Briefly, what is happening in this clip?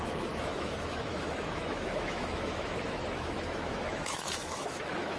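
Steady rush of flowing river water.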